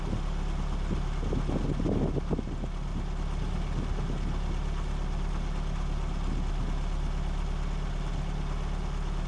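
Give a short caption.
Safari vehicle's engine running steadily at low revs, a constant low hum, as the vehicle backs slowly away from an advancing elephant.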